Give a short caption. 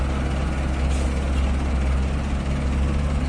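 Heavy diesel engines running at low revs: a steady deep rumble that swells and eases a few times.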